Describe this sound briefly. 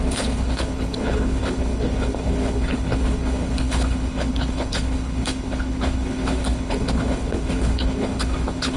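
Close-up chewing and biting of glazed chicken and a crisp lettuce leaf.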